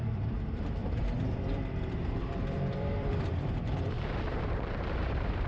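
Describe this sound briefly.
Can-Am Maverick X3 side-by-side's engine running under way on a dirt trail, its pitch rising and falling with the throttle.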